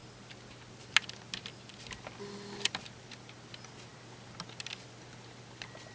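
Scattered sharp light clicks and ticks, irregular, over a faint steady low hum, with a faint high steady tone coming in near the end.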